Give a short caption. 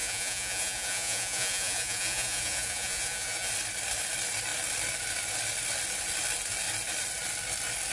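Butter, onion and brandy sauce base sizzling hard in a saucepan on an induction hob just after being flambéed, a steady frying hiss.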